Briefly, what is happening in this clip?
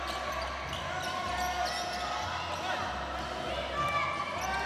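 Live basketball game sound: a ball being dribbled and bounced on a hardwood court, under a steady mix of players' and onlookers' voices. The background shifts abruptly several times as clips change.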